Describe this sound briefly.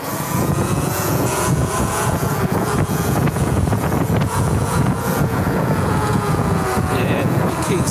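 Sotion aftermarket hub-style motor on a Surron electric dirt bike whining under hard acceleration, run at 600 phase amps, its pitch rising and falling with speed over wind and tyre noise.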